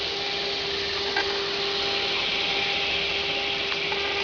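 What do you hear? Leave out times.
CNC stone engraving machine's spindle running with a steady whine while its cutter grinds a relief into a stone slab.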